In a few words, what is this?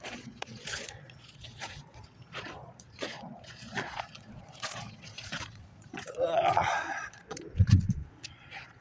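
footsteps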